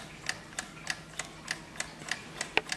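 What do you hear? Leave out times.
Antique 1906 Junghans mantel clock movement ticking steadily and evenly.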